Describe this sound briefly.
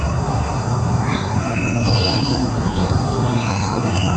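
Outdoor ambience of songbirds singing short, repeated chirping phrases, over a steady low rumble and a faint steady high hiss such as insects make.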